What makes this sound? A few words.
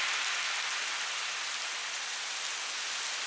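rain sample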